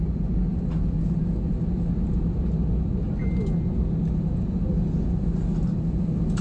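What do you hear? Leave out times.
Cabin noise of an Airbus A320-family jet airliner taxiing, its engines running at idle.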